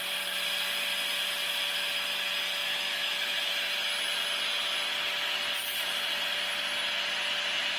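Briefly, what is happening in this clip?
Angle grinder with a thin 1/16-inch cutoff disc running at full speed.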